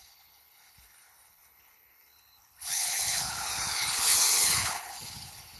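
HSP Flying Fish 1/10 scale brushless RC drift car running at speed on asphalt and spinning out after a slight steering correction. Its motor and tyres make a loud rushing hiss that starts suddenly about two and a half seconds in and fades near the end.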